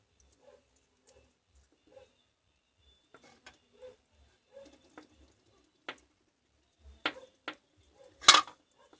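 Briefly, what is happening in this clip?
Battery cells and wires being handled on a workbench: light clicks and taps.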